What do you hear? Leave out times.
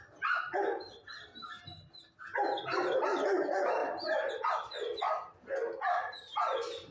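Shelter dogs barking in a kennel.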